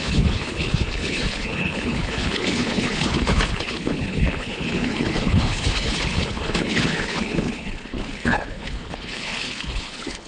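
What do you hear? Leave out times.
Irregular thumps and rustling with wind noise on the microphone, as from a camera carried by someone walking on a muddy trail.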